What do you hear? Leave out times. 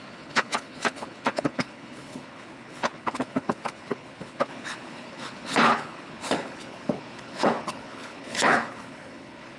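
Kitchen prep sounds: a knife knocking on a wooden cutting board with scattered clinks of utensils and dishes.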